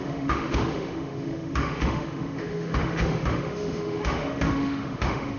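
Boxing gloves punching a tall heavy bag: about a dozen sharp thuds thrown in quick twos and threes, over a faint steady hum.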